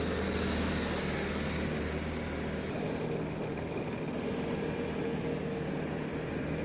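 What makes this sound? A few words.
skid-steer loader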